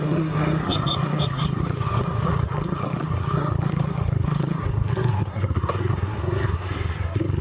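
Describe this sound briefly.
Small motorcycle engine running steadily while riding.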